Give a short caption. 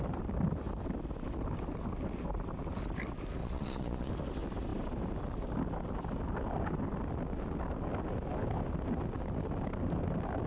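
Steady wind rushing over the microphone of a motorcycle riding at speed, with the bike's running underneath.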